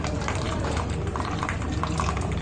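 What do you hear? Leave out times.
Boiled milk trickling in a thin stream through a plastic tea strainer into a stainless-steel bowl, with faint splashing and small drips; the milk is being strained to catch its skin.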